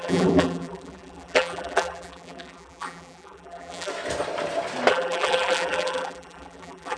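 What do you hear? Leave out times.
Handling noise: a series of knocks and clatters.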